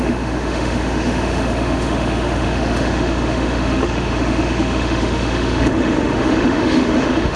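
A sailboat's auxiliary engine running steadily while motoring, a constant mechanical hum; its deepest rumble drops away about five and a half seconds in.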